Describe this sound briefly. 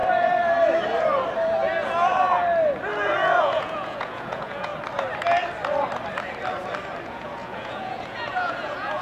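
Trackside spectators shouting and cheering at distance runners as the pack goes by, many voices overlapping and yelling at once.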